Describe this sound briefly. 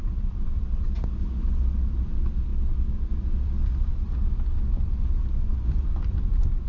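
Cabin sound of an Audi RS3 driving on a dirt road: a steady heavy rumble of tyres and road with the turbocharged five-cylinder engine underneath, and a few sharp ticks along the way.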